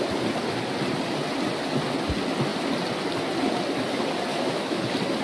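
Shallow, rocky river rushing over stones in a steady, even wash of water noise.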